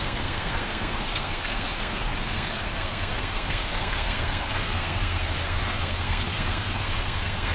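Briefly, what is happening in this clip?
Heavy rain falling steadily on a flat rooftop: a dense, even hiss of drops splashing, with a steady low rumble underneath.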